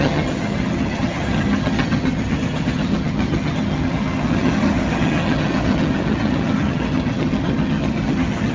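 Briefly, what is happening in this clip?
Freight cars of a mixed freight train (covered hoppers, a boxcar, tank cars) rolling past close by: a steady rolling noise of steel wheels on the rails.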